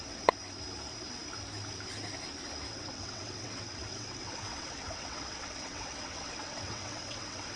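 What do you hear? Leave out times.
Steady high-pitched drone of insects, with a few sharp knocks of a big kitchen knife against a wooden cutting board as raw pork is sliced, four in all.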